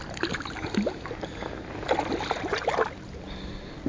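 Water splashing and gurgling beside a kayak as a small bass is reeled to the surface and lifted out, with scattered small clicks and drips.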